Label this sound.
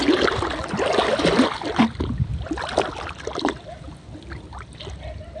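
water splashing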